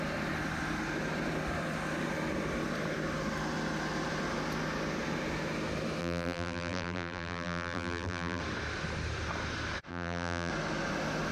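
An engine running steadily, with a brief dropout about nine and a half seconds in.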